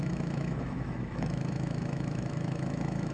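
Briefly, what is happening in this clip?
Small engine of a mini bike running steadily while riding.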